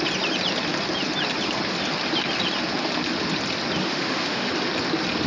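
Steady rushing of running water, with small birds chirping over it in the first half and a soft low thump near the end.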